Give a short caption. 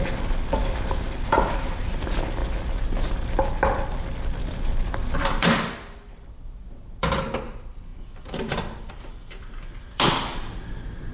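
Food sizzling in a pan.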